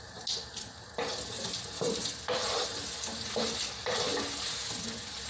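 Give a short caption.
Wooden spatula stirring and scraping glutinous rice for biko around a wok.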